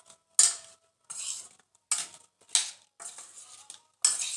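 Metal spoon scraping and clinking against a stainless steel bowl while tossing sliced potatoes and carrots, in about six short strokes roughly half a second apart.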